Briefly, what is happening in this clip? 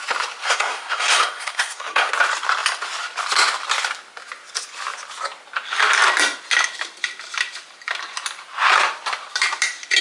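A cardboard box of coffee capsules being opened and handled: rustling and scraping with a steady run of light clicks and clatters.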